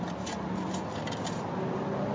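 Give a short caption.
Motor vehicle engine running steadily amid city traffic noise.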